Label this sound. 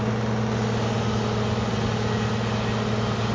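tractor engine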